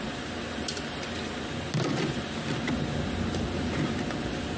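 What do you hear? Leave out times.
Dry cat kibble rattling as it is scooped from a plastic bin and poured out, with a few sharp knocks.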